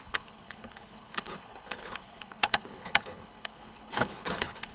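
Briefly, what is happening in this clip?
Scattered faint clicks and taps from a handheld camera being moved and zoomed.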